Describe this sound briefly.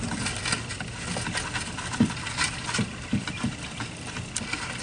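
One-day-old quail chicks scurrying about: faint scattered scratching, pecking and rustling of small feet.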